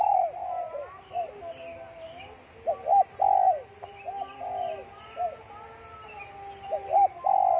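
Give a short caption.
Spotted dove cooing.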